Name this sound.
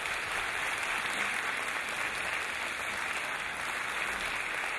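audience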